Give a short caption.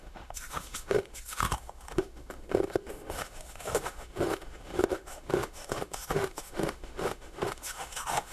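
Close-miked crunching and chewing of hard frozen honey-ice slabs: a dense, rapid series of sharp crunches.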